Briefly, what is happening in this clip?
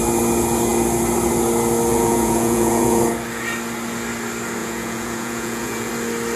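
Avid CNC router surfacing its spoilboard: the spindle turns a 2-inch surfacing cutter at 18,000 rpm while the gantry traverses at 600 inches per minute, with dust collection drawing through the shoe.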